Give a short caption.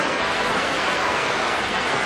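Sea waves washing on the shore as a steady, even rushing noise, with some wind on the microphone.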